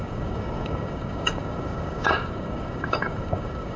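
A single sharp metallic snap about two seconds in, as side cutters clip a metal mounting tab off a chrome headlight housing. Fainter clicks of metal and tool handling come before and after it.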